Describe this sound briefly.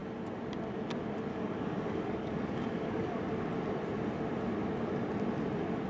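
Steady cabin roar of an Airbus A320-family airliner's engines and airflow on final approach, heard from a window seat over the wing.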